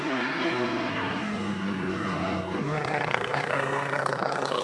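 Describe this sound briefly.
V8 touring race car engines running hard on track, their pitch climbing under acceleration and dropping on lifts and gear changes, several times over.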